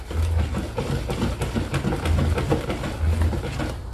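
Wire balloon whisk beating cake batter in a plastic bowl: a run of soft, irregular taps and swishes.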